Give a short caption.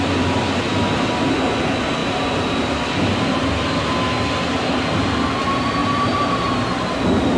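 Steady hiss and hum of an old half-inch Portapak videotape recording.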